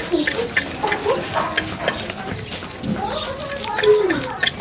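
Chickens clucking in short calls, one louder cluck about four seconds in, over small scraping clicks of a climbing perch being scaled and gutted against a curved boti blade.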